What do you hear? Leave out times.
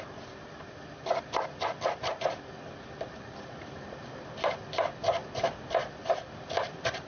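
Kitchen knife slicing fresh broad bean pods into thin rounds on a bamboo cutting board: quick runs of crisp cuts, each stroke clicking against the board, with short pauses between runs.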